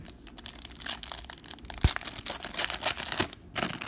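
A foil trading-card pack being torn open by hand: the wrapper crinkles and rips in dense crackling bursts, with a brief pause shortly before the end.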